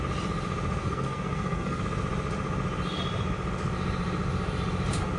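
Steady low machine hum with a constant high whine over it, and a few faint clicks.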